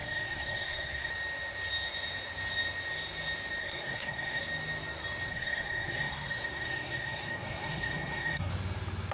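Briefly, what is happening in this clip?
Steady low rumble under a constant high whine.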